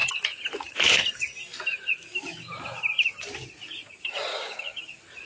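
A brood of chicks peeping continuously, many short high chirps overlapping, with one sharp knock about half a second in.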